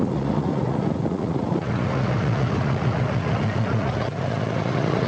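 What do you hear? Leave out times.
Car engine running while driving on a gravel road.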